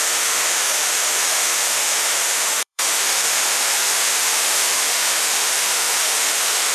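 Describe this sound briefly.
Steady rushing of a waterfall, an even hiss of falling water.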